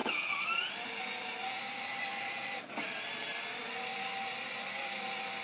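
Battery-powered toy ride-on four-wheeler's electric motor and gearbox whining as it drives. It starts with a click and rises in pitch over the first second as it gets going. It drops out briefly about three seconds in, then carries on steadily.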